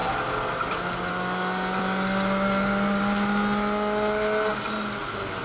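Naturally aspirated 2.0-litre four-cylinder engine of a Ford Focus heard from inside the cabin, pulling hard under acceleration with its note rising steadily. About three-quarters of the way through the note falls away abruptly and the engine runs on at lower revs.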